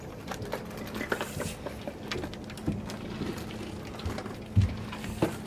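A catfish in a landing net being hoisted from the water into an aluminum boat: dripping, splashing water and scattered knocks and clatter of the net, with a loud thump about four and a half seconds in as it comes over the side. A faint steady hum runs underneath.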